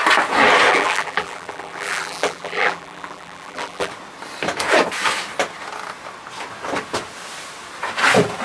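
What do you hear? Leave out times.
Rustling and scraping as a potted plant and its plastic pot are handled over a plastic potting tray, with scattered knocks and clicks from the pots.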